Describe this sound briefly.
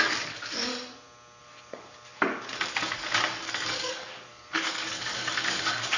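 Small casters of a cheap steel engine stand loaded with an engine, rattling and scraping over a concrete floor in a series of short pushes. The wheels are too poor to roll freely, which the owner takes as a sign that they are junk.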